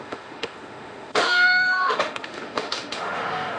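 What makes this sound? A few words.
cat meow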